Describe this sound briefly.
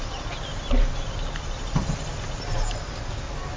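Handheld camera being moved around inside a parked truck cab: small handling clicks and rustles over a steady low rumble.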